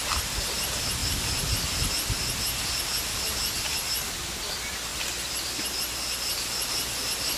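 Outdoor ambience: a steady noisy hiss with a low rumble under it, and a high-pitched call pulsing rapidly and evenly over it. The call breaks off a little after three and a half seconds in and resumes about a second later.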